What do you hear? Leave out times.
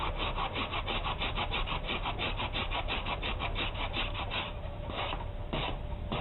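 Flat hand file rasping back and forth over the steel spine of a balisong knife blade held in a vise, smoothing the rope-pattern filework.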